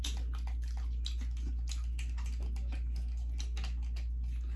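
Eating sounds: light, irregular clicks and taps of forks on takeout bowls and plastic containers, with chewing, over a steady low hum.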